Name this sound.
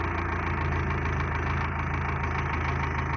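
tractor engine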